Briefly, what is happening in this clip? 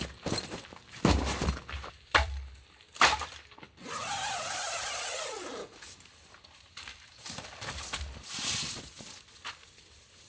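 Camping gear being handled and set down on a tent floor: a run of knocks, thumps and fabric rustles.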